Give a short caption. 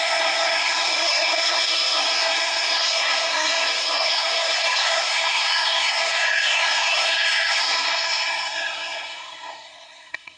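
Electric cast saw running.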